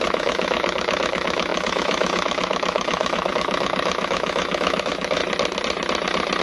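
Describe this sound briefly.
Pedestal fan with an oversized modified blade running at high speed, giving a loud, steady whir of motor and rushing air with a fast, even rattling texture.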